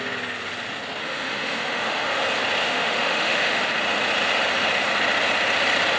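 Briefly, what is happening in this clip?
John Deere 9620RX four-track tractor's diesel engine working hard, pulling a 19-shank turbo chisel plow deep through the soil.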